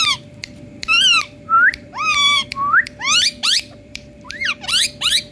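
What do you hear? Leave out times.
Rose-ringed parakeets calling.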